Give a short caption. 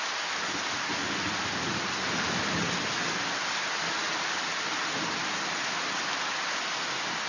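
Heavy tropical rain falling steadily in a loud, even hiss, with low rolls of thunder rumbling underneath.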